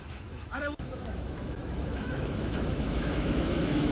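Road traffic: a passing vehicle's engine and tyre noise, growing steadily louder over the last three seconds.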